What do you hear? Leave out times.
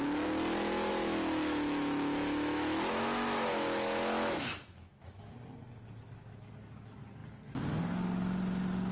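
Drag-race cars' engines revving hard with a wavering pitch.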